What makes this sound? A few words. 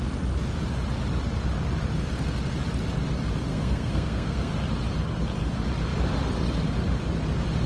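aircraft engine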